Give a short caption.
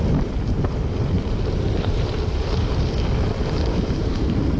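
Steady wind buffeting the microphone of a camera riding along on a bicycle at speed over a gravel road.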